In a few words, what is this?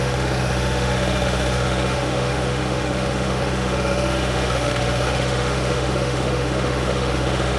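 tractor engine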